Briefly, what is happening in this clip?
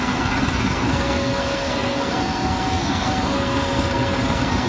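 A GE CC 206 diesel-electric locomotive approaching slowly and passing close by.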